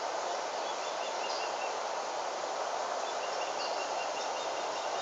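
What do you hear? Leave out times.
Steady background noise with small birds chirping in runs of quick, high notes now and then.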